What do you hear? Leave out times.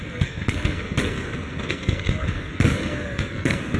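Aerial fireworks display: a dense, continuous run of shell bursts and crackling bangs.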